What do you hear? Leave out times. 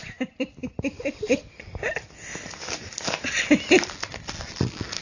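Wrapping paper crinkling and tearing in irregular bursts as a Shih Tzu puppy chews and pulls at a wrapped present.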